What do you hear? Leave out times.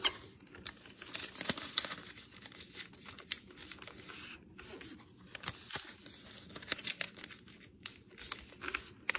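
Sheet of paper rustling and crinkling as hands fold it lengthwise into a long strip and press the creases flat, in irregular bursts with a few sharp crackles.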